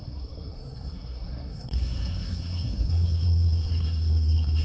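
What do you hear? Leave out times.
A steady chorus of insects trilling in one high band.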